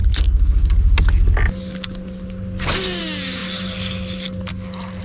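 Boat motor: a low, rapidly pulsing motor cuts off about one and a half seconds in, leaving a steady electric hum. A sharp click comes just after the cut-off and again near the end, with a brief falling whoosh about two and a half seconds in.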